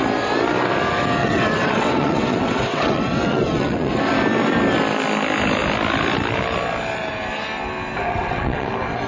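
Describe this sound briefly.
Thunder Tiger Raptor 90 model helicopter's nitro engine and rotor running at a steady high pitch while it hovers low.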